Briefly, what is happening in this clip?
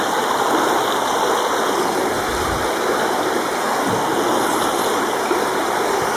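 River water flowing steadily over stones, an even rushing.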